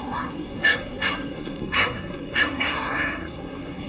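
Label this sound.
bird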